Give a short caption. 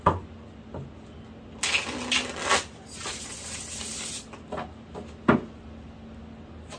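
A deck of tarot cards being shuffled by hand.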